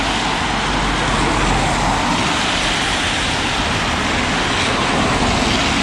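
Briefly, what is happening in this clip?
Cars driving past on a rain-soaked road, their tyres hissing on the wet surface, swelling and fading several times over steady rainfall.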